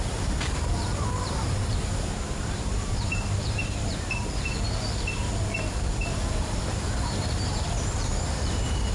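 Birds chirping over a steady low background rumble. In the middle, one bird repeats a short high note about seven times, roughly two a second.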